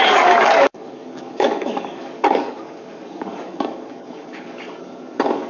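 A raised voice cut off abruptly about half a second in, then a tennis rally: several sharp racket strikes on the ball, roughly a second apart, with quiet between.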